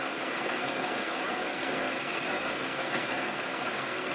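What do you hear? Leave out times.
Metal-turning lathe running steadily, its motor and headstock gearing turning a long bar while the tool takes a very light two-thousandths finishing pass that is barely cutting anything.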